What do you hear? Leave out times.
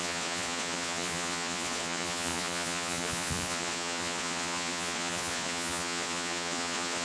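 Water rushing steadily along a small irrigation ditch, a constant hiss of flowing water that makes the spot a bit noisy.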